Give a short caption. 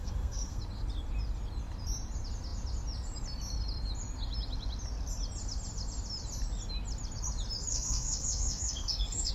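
Dawn chorus: several songbirds singing at once, with rapid repeated high notes and trills overlapping throughout, over a low steady rumble.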